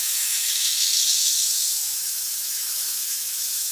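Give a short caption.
Coolant jets hissing steadily during CNC machining.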